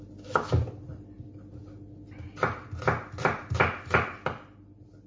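Kitchen knife chopping small onions on a wooden cutting board: one cut under half a second in, then a quick run of about seven chops, about four a second, from around halfway through.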